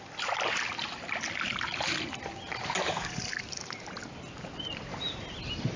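Water splashing and dripping, with a few sharp knocks, as a bass is brought to the boat in a landing net.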